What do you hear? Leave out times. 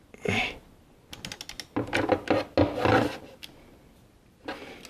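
Ratchet of a torque wrench clicking in several quick runs as it is swung back and forth, driving a 19 mm socket on a power steering pump bolt.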